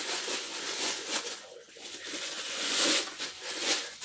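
Clear plastic bag crinkling and rustling as a football helmet is unwrapped from it, loudest about three and four seconds in.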